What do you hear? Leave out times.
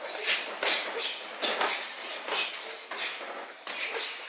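Boxing gloves landing and feet shuffling on the ring canvas during sparring.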